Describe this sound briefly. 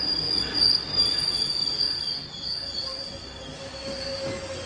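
Sounder commuter train coaches rolling slowly past.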